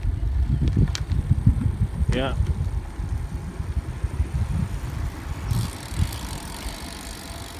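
Wind buffeting the microphone of a camera carried on a moving touring bicycle, an uneven low rumble. A steady higher hiss joins about five and a half seconds in.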